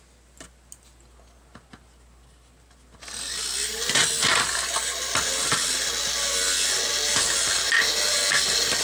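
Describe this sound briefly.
Scattered clicks and knocks of plastic parts being handled.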